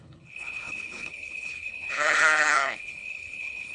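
A single farm-animal bleat, a little under a second long, about two seconds in. A thin, steady high-pitched tone runs beneath it.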